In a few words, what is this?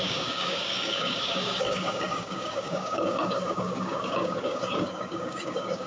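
cooking pan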